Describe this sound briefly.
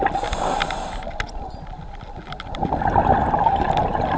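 Diver breathing through a scuba regulator underwater.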